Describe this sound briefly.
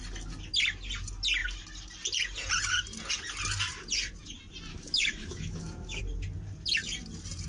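Budgerigars chirping in the nest box: many short, high chirps in quick runs with brief pauses.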